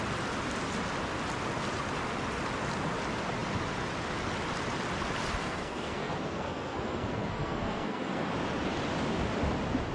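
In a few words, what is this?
river rapids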